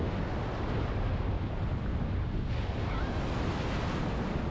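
Rough storm surf breaking and foaming right at the shoreline, with wind buffeting the microphone in a low rumble. The surf swells into a louder crash a little past halfway.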